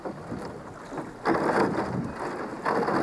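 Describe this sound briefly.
Thin lake ice breaking up against the bow of a small rowing boat as it is rowed through, a dense crackling and tinkling of shattering ice. It comes in two long stretches.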